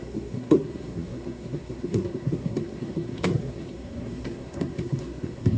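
Irregular clicks and knocks as the screwed-on bottom cover of a rice cooker is loosened and pried off, with a few sharper knocks standing out among them.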